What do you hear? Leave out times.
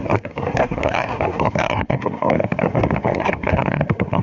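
Handling noise on a phone's microphone: dense, irregular rustling, scraping and knocking as the phone is gripped and moved about.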